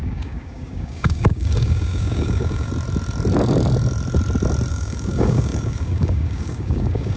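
Heavy wind and rubbing rumble on a covered microphone during a bicycle ride, with rattling knocks from the bike. Two sharp knocks come about a second in. A faint steady whine runs through the middle and returns near the end: the 50 cc mini trail bike's engine heard from afar.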